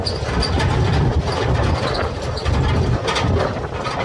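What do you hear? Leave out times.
Riding in the open back of a small utility truck: steady engine and road noise, with the metal body and rails rattling over bumps throughout.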